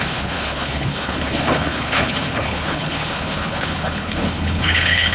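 VR Class Tk3 steam locomotive rolling slowly with a steady low rumble and occasional sharp clanks, joined near the end by a high squeal of several steady tones.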